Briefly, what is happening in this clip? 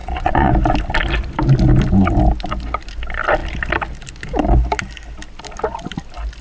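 Muffled underwater noise picked up by an action camera in a waterproof housing during a breath-hold spearfishing dive: irregular knocks and rushes of water.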